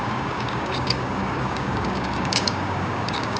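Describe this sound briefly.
A few faint, sharp plastic clicks and ticks as a small plastic light separator is pushed into a clear plastic camera case, over a low steady hiss.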